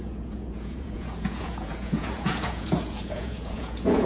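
A dog's claws clicking a few times on a tile floor as it steps down from a box and moves across the kitchen, then a brief vocal sound from the dog about four seconds in.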